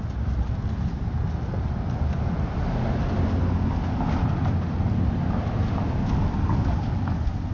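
Road traffic with a van driving past about halfway through, over a steady low rumble of wind on the microphone.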